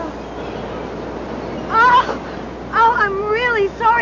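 A person's high, wavering, wordless cries: a short one about two seconds in and a longer, wobbling one near the end, typical of someone moaning in pain after being hurt.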